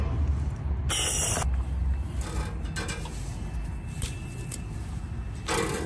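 Handling and rustling noises over a low rumble, with a short hiss early on and two sharp clicks about half a second apart near the middle.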